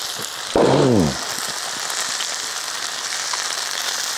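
Chicken and onion sizzling in a frying pan over a camping gas stove: a steady frying hiss. A man makes a short voiced sound with a falling pitch about a second in.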